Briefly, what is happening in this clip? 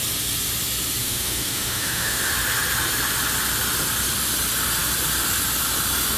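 Compressed-air power brake bleeder hissing as it sucks brake fluid out of a motorcycle's front brake master cylinder reservoir.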